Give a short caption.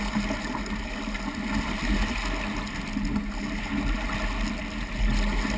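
Water rushing and splashing along the hull of a small Sabot sailing dinghy moving fast through choppy water, in irregular surges, with a low rumble of wind on the microphone.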